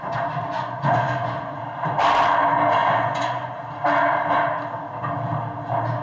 Gdańsk, Poland - Most / Bridge / kontaktowe /contact mics
Most mikrofony kontaktowe, contact mics, rec. Rafał Kołacki
8 June 2015, ~10:00